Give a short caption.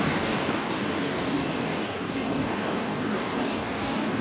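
Autorack freight cars rolling steadily past close by: a continuous, even rumble of steel wheels running on the rails.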